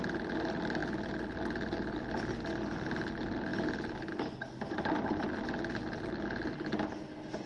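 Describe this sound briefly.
A hamster's exercise wheel spinning fast as the hamster runs in it, giving a steady, rapid rattle with a whine.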